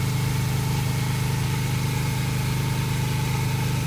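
Tornado ACS vacuum blast cleaner running steadily, a low machine hum under a continuous hiss of air through the blast head pressed against the stone.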